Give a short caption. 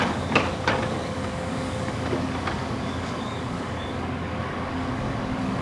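Diesel engine of a Doosan crawler excavator running steadily.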